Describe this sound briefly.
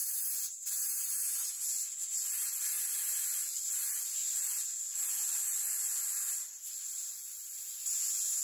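Metal clinks and knocks as aluminium nitrous oxide cream charger flasks are handled against the vise.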